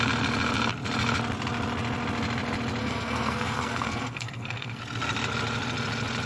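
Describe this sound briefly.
Woodworking machines cutting wood one after another, with abrupt changes between them. A drill press spins down after boring with a Forstner bit.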